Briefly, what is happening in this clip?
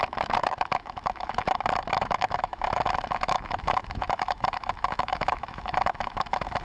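Wind rushing over the microphone of a camera mounted on a road bike riding fast, with road noise from the tyres: a steady hiss with uneven buffeting.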